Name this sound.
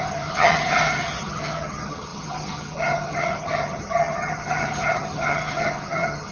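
animal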